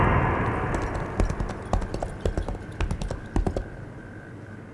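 Horse's hooves clip-clopping and growing fainter, a scatter of sharp clops that stop about four seconds in.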